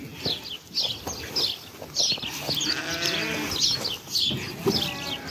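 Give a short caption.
A flock of sheep bleating: several long, quavering bleats, one after another, over a steady chatter of short high chirps.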